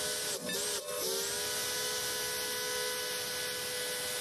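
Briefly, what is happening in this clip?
Steam locomotive Norfolk and Western 475 working under steam.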